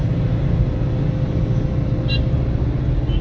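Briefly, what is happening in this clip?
Steady low rumble of a moving bus heard from inside the passenger cabin.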